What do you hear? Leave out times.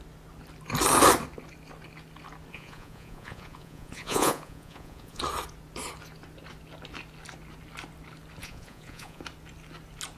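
Close-miked slurping of wheat noodles from cold soy-milk broth (kongguksu).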